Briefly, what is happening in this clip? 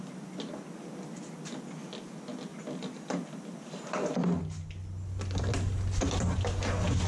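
Scattered knocks, clicks and light rattles of a plastic tow-dolly fender and its light wiring being handled on a wooden workbench.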